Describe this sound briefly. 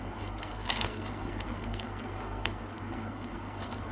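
Thin plastic bag crinkling in short rustles as fingers work a pineapple slice out of it.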